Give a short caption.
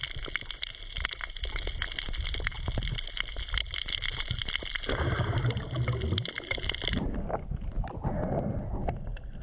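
Underwater sound from a camera swimming through the water.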